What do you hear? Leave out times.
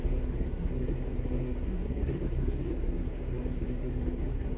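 Car driving slowly, a steady low rumble of engine and road noise.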